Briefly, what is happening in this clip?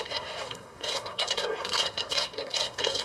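Light metallic clicks and clinks as a banjo fitting.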